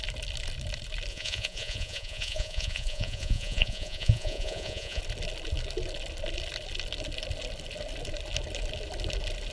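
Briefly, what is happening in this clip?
Underwater ambience: a steady, muffled wash of water with a low rumble.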